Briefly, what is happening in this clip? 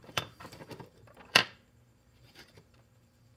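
Small clicks and taps of hands handling a circuit board, a flex cable and a battery on a tabletop.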